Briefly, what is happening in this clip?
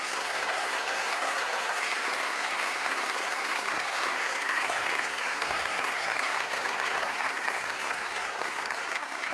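Audience applauding.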